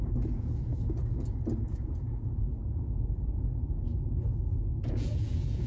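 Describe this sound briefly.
Inside a Mazda 5 driving on a rough gravel road: a steady low rumble of tyres and engine, with scattered clicks and knocks from stones and rattles.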